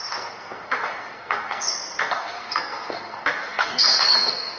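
Table tennis rally: the ball clicks in quick succession off bats and table. Short high squeaks, the loudest about four seconds in, come from players' shoes on the sports-hall floor.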